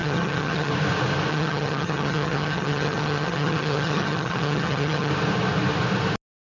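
Samosas deep-frying in a pan of hot oil: a steady sizzle, cutting off abruptly near the end.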